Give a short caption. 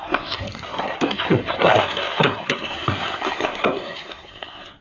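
Water splashing and churning irregularly as a hooked brown trout thrashes at the surface beside a rowboat.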